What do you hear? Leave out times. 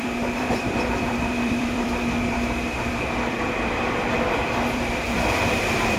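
Seibu 2000 series electric train heard from inside the car while running.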